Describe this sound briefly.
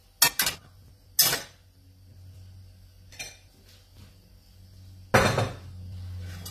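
Metal tongs and a ladle clinking and scraping against a frying pan and a plate as pasta is lifted and twisted out for serving, in scattered clanks and short scrapes.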